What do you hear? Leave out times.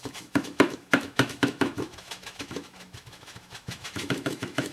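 Small scraping, rubbing and tapping sounds of ink being worked on a painted cardboard piece by hand.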